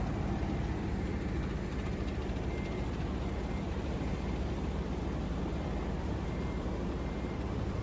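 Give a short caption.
Asphalt cold milling machine at work, its diesel engine running steadily under load while the cutting drum grinds up the road surface and the conveyor drops milled asphalt into a dump truck. A high warning beeper sounds in short, evenly spaced beeps over the machine noise.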